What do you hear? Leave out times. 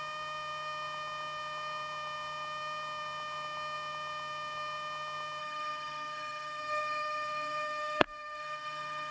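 A steady high-pitched whine with a stack of overtones on a Cessna Skyhawk's intercom audio feed.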